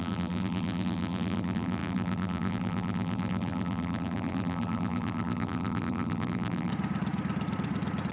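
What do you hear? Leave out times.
Victory Hammer's 100-cubic-inch V-twin idling steadily through heat-wrapped exhaust pipes.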